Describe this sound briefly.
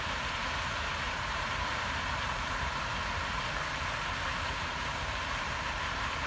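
Steady, dense din of a huge murmurating starling flock, its massed chattering calls and wingbeats running together into one continuous rush, with a low rumble underneath.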